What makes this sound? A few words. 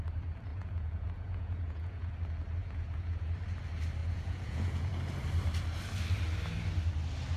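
diesel locomotive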